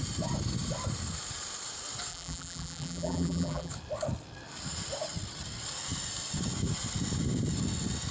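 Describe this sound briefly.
Radio-controlled scale CAT wheel loader's small electric motors running in a steady high whine as it drives on gravel and works its loader arm, stopping briefly a few times, with repeated low rumbles underneath.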